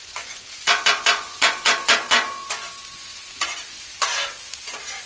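Metal spatula clanking and scraping on a steel Blackstone griddle top while working sautéed peppers and onions: about seven quick clanks, one leaving a short metallic ring, then a few scrapes. Frying food sizzles underneath.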